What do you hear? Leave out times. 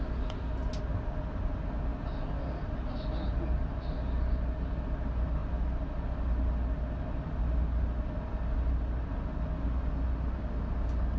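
Steady low rumble and hum inside the lavatory of an N700 series Shinkansen car, the carriage's own interior noise.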